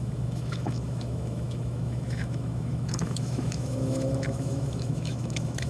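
Cat chewing a small dry treat, a few faint scattered crunches over a steady low hum.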